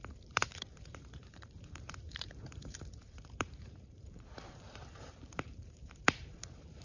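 Hands peeling and tearing cooked food at close range: soft tearing and crinkling with a few sharp snaps scattered through it, over a low steady rumble.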